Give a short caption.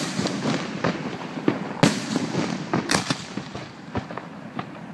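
Aerial firework shells bursting.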